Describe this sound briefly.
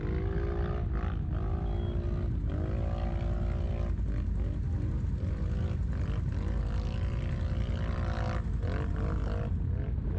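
Can-Am ATV engine revving up and down as it rides a rough dirt trail.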